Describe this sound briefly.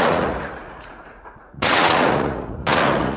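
Blasting charges detonated at a metro tunnel face, going off in a series.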